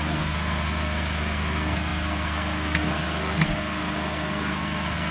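Steady mechanical hum in the background, with a few faint metallic clicks about two, three and three and a half seconds in from a ratchet being turned on the ring gear bolts of a differential carrier.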